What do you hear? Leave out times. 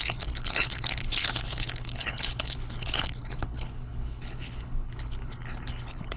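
Trading-card pack wrappers (2022 Diamond Kings) crinkling and being torn open by hand, with cards handled and stacked, in irregular bursts of crackle.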